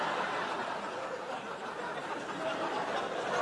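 A large theatre audience laughing, a wave of crowd laughter that holds steady and eases slightly toward the end.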